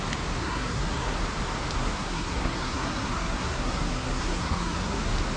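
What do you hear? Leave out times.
Mountain stream running full after heavy rain, a steady rushing wash of water.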